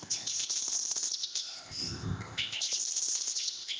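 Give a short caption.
Caged kinoi songbird singing in full voice.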